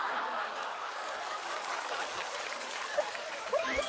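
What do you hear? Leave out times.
Studio audience applauding and laughing.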